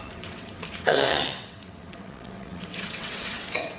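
A loud slurp of instant noodles about a second in, with the crinkle of a plastic noodle packet being handled and a brief sharp noise near the end.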